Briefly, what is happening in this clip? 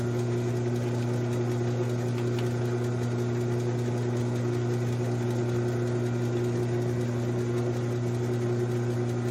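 Grizzly G9972Z metal lathe running steadily with its chuck spinning: a constant, even motor and drive hum.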